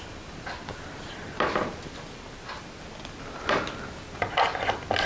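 A few sharp taps and clicks of craft materials being handled and set down on a tabletop: two separate taps, then a quick cluster of clicks near the end.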